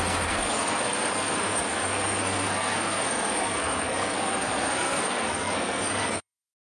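AgustaWestland AW139 twin-turbine rescue helicopter hovering, its rotor and turbines running steadily with a high thin whine over the rotor's low pulsing; the sound cuts off suddenly about six seconds in.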